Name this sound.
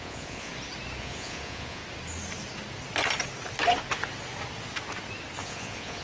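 birds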